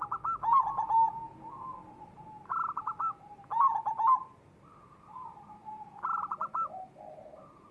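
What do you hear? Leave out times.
Crossbred Bangkok zebra dove (perkutut) cooing.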